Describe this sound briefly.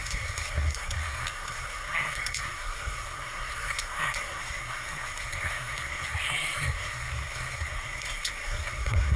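Wind and handling rumble on a head-mounted microphone, with scattered clicks and knocks from climbing gear and hands on the trunk as a climber on spikes works up a poplar.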